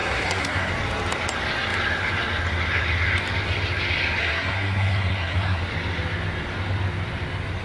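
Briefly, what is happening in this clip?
Amtrak passenger train's stainless-steel cars passing close by, wheels running on the rails with a continuous rush of noise that eases off slowly as the train draws away.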